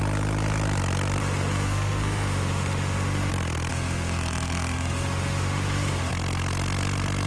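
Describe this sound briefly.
New Holland 3630 tractor's three-cylinder diesel engine, fitted with a modified injection pump and turbo, running hard under load as it pulls a cultivator through hard ground.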